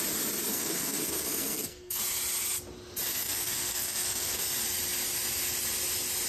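A compressed-air spray gun, fed at 40 PSI, hisses as it sprays a thin coat of polyvinyl alcohol over fiberglass patches. It comes in three trigger pulls, with short breaks about one and a half and two and a half seconds in, and the last and longest spray stops near the end.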